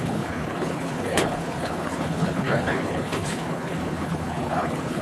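Indistinct, low talk over a steady low hum of room noise, with a single light knock a little under one and a half seconds in.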